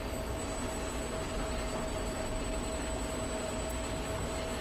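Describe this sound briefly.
A steady machine hum with a constant mid-pitched tone, the room's background. Over it come a few faint clicks and scrapes from a hand screwdriver turning tiny Phillips screws into a 3D-printed plastic panel.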